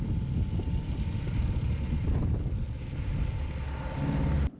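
Outboard motor on a small aluminium dinghy running steadily under way. The sound stops abruptly near the end.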